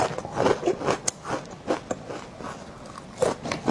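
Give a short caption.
Close-up chewing of crispy guoba (rice-crust) snack chips: a quick, irregular run of sharp crunches and bites.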